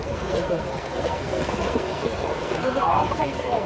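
Several people's voices chattering in the background, with small waves lapping at a microphone held at the water's surface.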